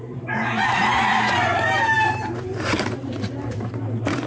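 A rooster crows once, a call of about two seconds beginning about half a second in. Soon after it there is a sharp click of cardboard being handled.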